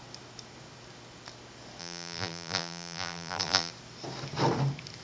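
Small steel parts being handled: faint ticks as an Allen wrench turns out the set screw of a forged flex joint, then a few sharp clicks past the middle as the wrench and joint are set down and picked up, with a brief rustle of handling after them.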